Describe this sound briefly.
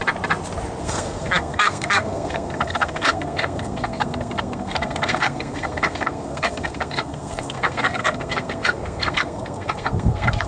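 Ducks giving many short quacks in irregular runs.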